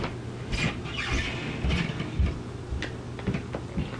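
Close mouth sounds of chewing a mouthful of noodles and sucking food off the fingers: a string of short, irregular smacks and clicks.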